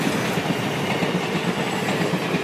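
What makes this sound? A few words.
train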